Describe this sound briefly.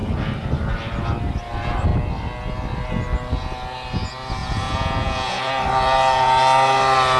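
The 52cc Taurus gas engine of a large Extra 330L RC aerobatic plane flying overhead, its propeller note rising and falling as the plane manoeuvres.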